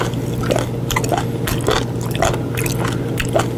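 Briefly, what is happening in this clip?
Close-miked chewing of raw spoon worm (gaebul).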